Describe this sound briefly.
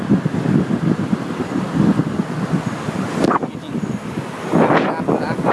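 Wind buffeting the microphone of a camera in a moving car, an uneven fluttering rumble over the car's road noise.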